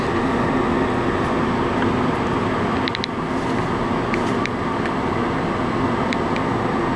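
Ceiling-mounted bathroom exhaust fan running steadily: a constant whir with a steady low hum. A few light ticks sound about halfway through.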